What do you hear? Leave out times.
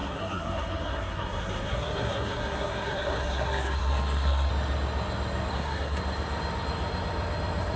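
Class 66 diesel-electric locomotive, its EMD two-stroke V12 diesel, running slowly towards the listener: a steady low throb that grows louder.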